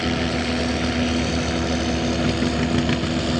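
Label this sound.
tractor engine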